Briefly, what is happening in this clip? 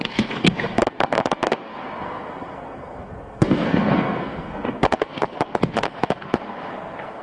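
Fireworks display.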